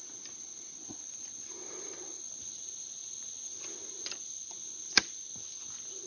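Steady high-pitched drone of insects, with a few sharp clicks, the loudest about five and a half seconds in.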